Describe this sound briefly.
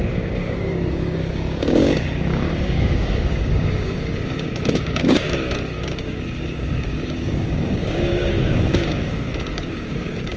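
Off-road motorcycle engine revving hard.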